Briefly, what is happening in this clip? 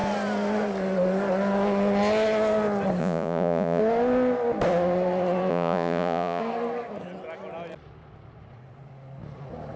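Rally cars at full throttle on a gravel stage, engines revving up and dropping in pitch through gear changes, with gravel spraying from the tyres.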